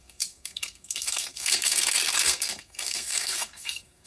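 Plastic packaging crinkling as a sheet of self-adhesive pearl embellishments is pulled from a clear bag and handled, with light ticks and taps. The crinkling is loudest about two seconds in.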